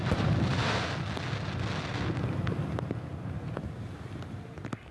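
Fireworks: a dense crackle and hiss from the bursts fades away over about two seconds. A few single sharp reports from further shells follow.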